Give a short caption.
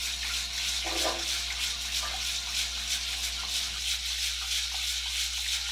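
Rice grains being swished and rubbed by hand in water inside a rice cooker's metal inner pot: a fast, even swishing.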